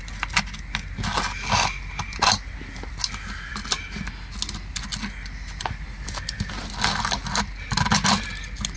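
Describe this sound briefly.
Plastic candy packaging being handled and torn open, crinkling and crackling in irregular bursts with a few sharper snaps.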